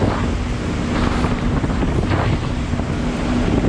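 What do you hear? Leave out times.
Jet ski engine running steadily at speed.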